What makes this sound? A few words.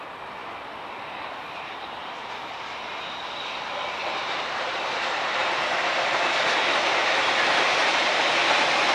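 freight train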